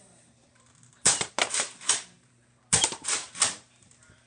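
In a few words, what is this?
clicking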